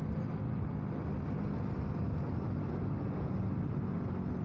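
Hero Splendor Plus motorcycle's small single-cylinder engine running steadily on the move, with wind rushing over the microphone.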